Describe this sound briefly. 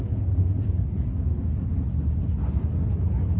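Dirt-track stock car engines idling with a steady low rumble.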